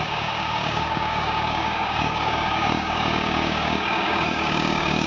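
Mahindra Arjun Ultra-1 555 DI tractor's diesel engine running steadily as the tractor drives across a tilled field.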